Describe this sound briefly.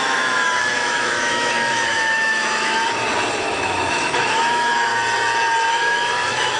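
Small electric circular saw cutting shallow score lines into a concrete slab, its high whine wavering up and down in pitch as the blade grinds along the cut.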